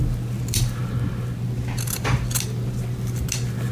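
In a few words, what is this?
scissors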